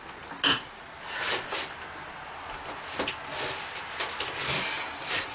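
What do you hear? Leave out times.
Scattered light knocks, rustles and scrapes of a person moving about on the bare plywood floor inside a small camper.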